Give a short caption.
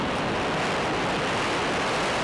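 Loud, steady rushing airflow over the microphone of a camera mounted on an RC glider in flight, with no clear motor tone.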